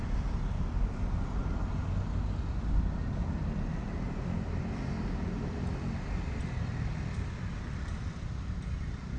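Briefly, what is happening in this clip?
Low, steady rumble of a small boat engine running slowly.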